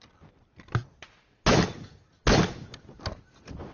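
Two loud blasts of gunfire, under a second apart, each cutting in sharply and ringing off. A smaller knock comes about a second before them.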